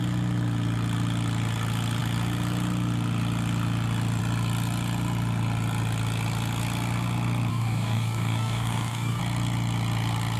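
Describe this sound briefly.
Antique farm tractor engine running loudly at a steady, even speed, its low note holding almost unchanged.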